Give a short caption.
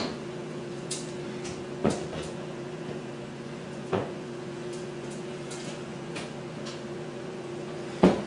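Microwave oven running with a steady hum while heating sauce. About six sharp knocks break in now and then.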